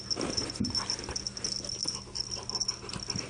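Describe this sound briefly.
Siberian husky panting in fits and starts while wrestling with a cat, with fur and paws scuffling on the carpet.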